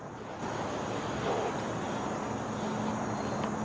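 Steady outdoor background noise, an even hiss and rumble with no distinct events, with a faint low hum joining about halfway through.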